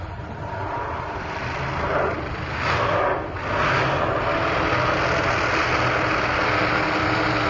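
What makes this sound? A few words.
race car engine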